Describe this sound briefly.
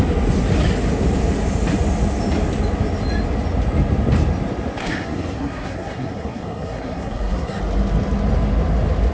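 A slow freight train of covered container cars rolling past, pushed by two BNSF diesel locomotives: a steady, heavy diesel rumble with wheels clicking and clattering over the rail joints.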